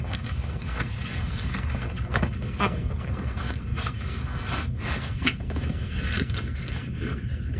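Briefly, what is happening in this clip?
Laces and stiff leather of Dr. Martens 1460 boots being handled: a string of short scrapes, rubs and clicks as laces are pulled through the eyelets and a boot is worked off the foot, over a low steady hum.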